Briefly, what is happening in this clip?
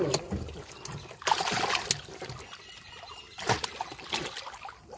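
Shallow water splashing and sloshing in irregular bursts as a crowd of catfish thrash and hands grab at them, with a steady trickling between the louder splashes.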